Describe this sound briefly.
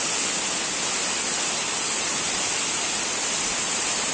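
Steady rush of a tall waterfall, over 20 m high, pouring down a rock face close by. It is running full with spring snowmelt.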